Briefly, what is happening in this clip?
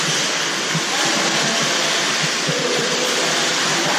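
Steady splashing and churning water in a swimming pool as a swimmer kicks breaststroke along the lane.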